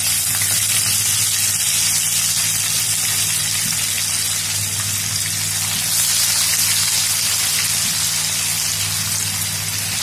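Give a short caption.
Slices of steamed tofu-and-chicken nugget sizzling as they deep-fry in hot oil in a wok.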